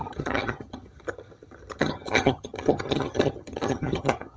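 Handling noise of a Toughbuilt nylon tool pouch and its shoulder strap being moved about on a wooden bench: irregular rustling of the heavy fabric with scattered clicks and knocks.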